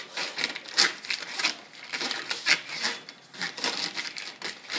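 Irregular rustling and light clicking as hands handle an electrical cord and plug box, feeding the cord down inside a metal mounting pole.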